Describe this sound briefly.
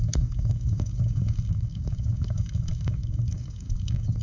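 Wood fire burning in a stove.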